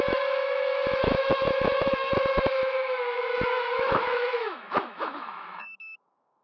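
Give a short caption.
The brushless motors and propellers of a GE 220 FPV mini quadcopter, recorded by the camera on the quad itself. The whine rises and falls in pitch as the throttle is punched and cut, with repeated sudden gaps.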